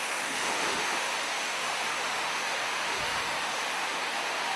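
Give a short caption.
A 4-inch gold volcano fountain firework burning.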